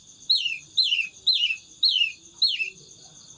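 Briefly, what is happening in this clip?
Long-tailed shrike (cendet) singing loudly. Dense harsh chattering bursts alternate with runs of five or six short, quickly falling notes.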